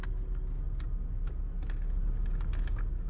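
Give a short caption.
Steady low road rumble of a vehicle being driven.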